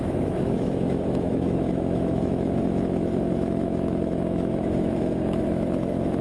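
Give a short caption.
Paramotor engine and propeller running steadily in flight, holding an even pitch and level.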